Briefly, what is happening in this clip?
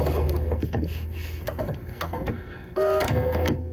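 Computerized sewing machine stitching a seam through quilting cotton: it picks up speed to a fast, steady run with a faintly rising whine.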